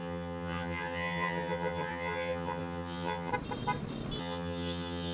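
Motor scooter horns honking in quick series of short beeps, with further held toots toward the end, over the steady low noise of scooter engines and wind.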